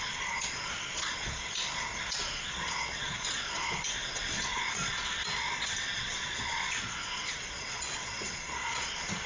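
Hand-eating sounds at steel plates: scattered sharp clicks and taps of fingers and rings on stainless steel as luchi is torn and curry scooped, with a faint evenly pulsing chorus of calls behind.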